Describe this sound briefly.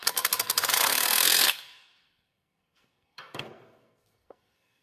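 Cordless impact wrench running lug nuts onto a wheel hub in several short bursts.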